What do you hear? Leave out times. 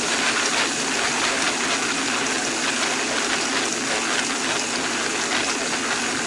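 Super Slusher margarita machine, a high-volume motorized blender, running and pulverizing a full bowl of ice with tequila and margarita mix into frozen slush.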